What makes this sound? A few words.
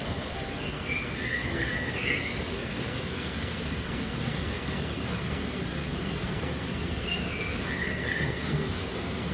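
bird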